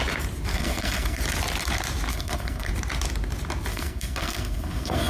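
Clear plastic bag crinkling and rustling in irregular bursts as it is handled, with a sharper click near the end.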